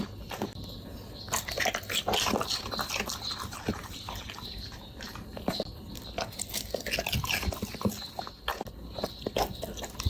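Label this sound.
dog eating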